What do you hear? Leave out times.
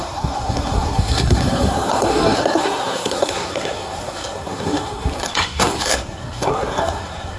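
Skateboard wheels rolling over concrete with a steady low rumble, broken by several sharp clacks of the board's tail popping and the deck slapping down.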